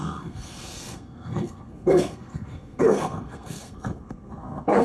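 A dog vocalizing in three short bursts, the first two about a second apart and the third two seconds later, over a toy it doesn't want to share.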